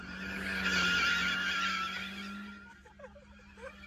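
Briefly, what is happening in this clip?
Tyres of a front-wheel-drive Lada 2112 hatchback squealing as it slides through a tight circle, with its engine running underneath.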